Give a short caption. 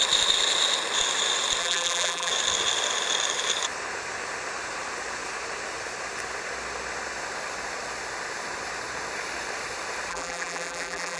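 Gas-fired Roundhouse Linda-class 16mm live-steam locomotive hissing.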